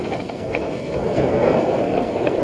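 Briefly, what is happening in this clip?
Mountain bike riding fast down a loose gravel singletrack, heard from a helmet camera: a rushing noise of wind and tyres on stones that swells and eases with speed, with occasional sharp clicks and rattles from the bike.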